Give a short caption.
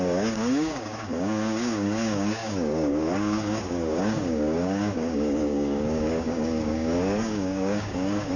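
Beta RR 300 two-stroke enduro bike engine revving up and down as it is ridden along a trail.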